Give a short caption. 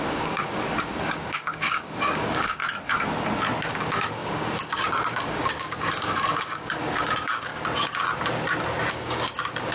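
A small screwdriver scraping and clicking against the teeth and cup of a 2¾-inch hole saw, prying out the PVC plugs stuck inside it, in many short irregular metallic clicks and scrapes.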